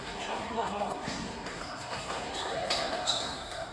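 Indistinct chatter of several people in a large, echoing hall, with a few sharp clicks of table tennis balls bouncing, the loudest about three seconds in.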